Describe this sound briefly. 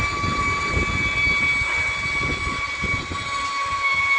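A John Deere 6600 self-propelled sprayer's engine runs with a steady high whine over wind rumble on the microphone.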